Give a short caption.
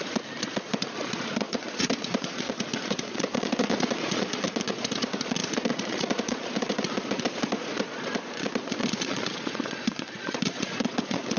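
Aerial fireworks bursting overhead in a rapid, unbroken series of bangs and crackles, loud throughout.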